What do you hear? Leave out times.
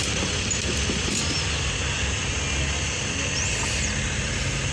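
Steady low motor-vehicle drone with a steady high hiss above it, broken by scattered knocks and rattles as gear is loaded onto a wire folding cart.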